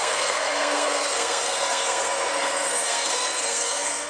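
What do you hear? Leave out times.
Evolution sliding mitre saw cutting through a glued-laminated pine board: the blade's steady cutting noise.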